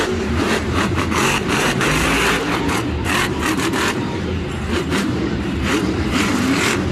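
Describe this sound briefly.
Monster truck's supercharged V8 engine revving hard, its pitch repeatedly rising and falling as the throttle is worked.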